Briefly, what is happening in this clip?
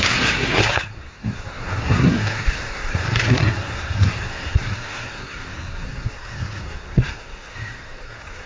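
Whitewater rapids rushing around a kayak, with low thumps on the kayak-mounted camera.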